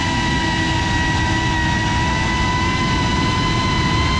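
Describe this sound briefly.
Cinelog 35 FPV cinewhoop drone's motors and propellers whining steadily at a high pitch over a rushing wash of noise.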